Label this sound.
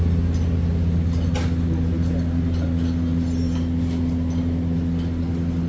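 mechanical hum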